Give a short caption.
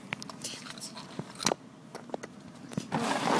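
Handling noise of plastic toy packaging: bags crinkling and small plastic parts clicking and scraping.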